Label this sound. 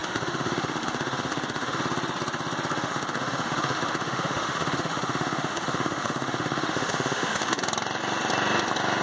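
lawn mower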